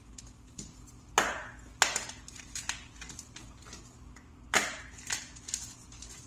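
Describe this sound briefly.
Pressed powder blocks being crushed by hand: a series of dry, sharp crunches at irregular intervals, some trailing into a brief crumble.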